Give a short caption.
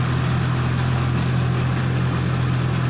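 Small diesel tractor engines running steadily under load as cage-wheeled tractors puddle a flooded rice paddy.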